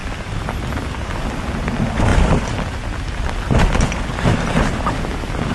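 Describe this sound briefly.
Steady hiss of heavy rain, broken by a few sharp knocks.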